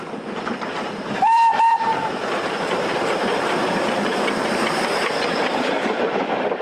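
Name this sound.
steam train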